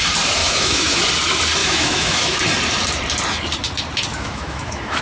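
Water running and splashing steadily, easing off about three seconds in to scattered drips and small ticks.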